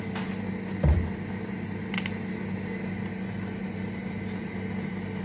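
Steady low hum of kitchen machinery, with one dull, deep thump about half a second in and a faint click a little later.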